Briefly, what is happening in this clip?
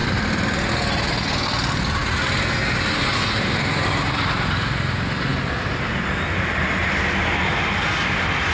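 Steady outdoor background rumble and hiss.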